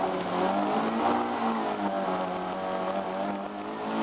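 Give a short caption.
Lada race car's 1.3-litre four-cylinder engine heard from inside the cabin, running hard at high revs through a fast stretch of track.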